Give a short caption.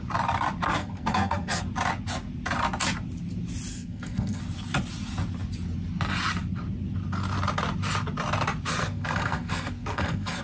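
Scissors cutting through thick black paper: a long run of repeated snips with the paper rustling.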